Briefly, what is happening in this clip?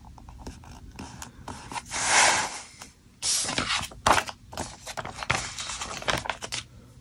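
Planner pages being handled and turned: a series of brief paper rustles and swishes.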